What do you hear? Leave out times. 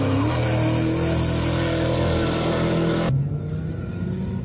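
Drift cars sliding through a corner one after another, engines revving up and down over long stretches of tyre screech. The sound comes in three runs.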